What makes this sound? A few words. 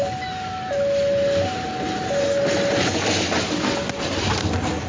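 train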